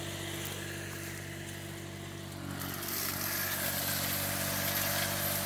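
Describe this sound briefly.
Green Climber LV600 remote-controlled slope mower's Kohler engine running steadily under load while its mulching head shreds heavy brush.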